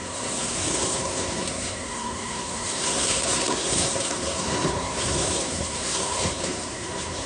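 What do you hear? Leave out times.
Lubluelu cordless stick vacuum running with a steady whine as its motorised brush head is pushed back and forth over carpet, with scattered crackles and ticks as debris is sucked up.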